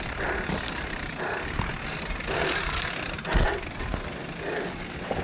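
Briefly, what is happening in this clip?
Mountain bike riding down a rough dirt trail: a steady rumble of tyres on the ground and the bike rattling over bumps.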